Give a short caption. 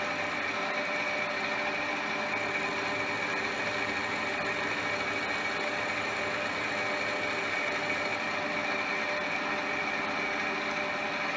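Schaublin 52 tool room milling machine running steadily while milling a small part under manual feed, a constant whine of several tones from the spindle drive over the cutting noise.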